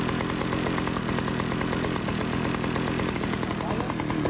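Gas leaf blower's small engine running steadily, just after being pull-started.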